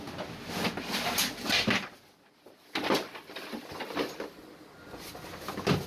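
A survival suit being pulled out of its storage bag and spread on the floor: irregular rustling and thudding of heavy fabric, with a short pause about two and a half seconds in.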